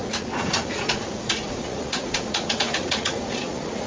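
Irregular light clicks and taps of small objects being handled, coming faster for a stretch in the middle, over the steady low hum of a running ceiling fan.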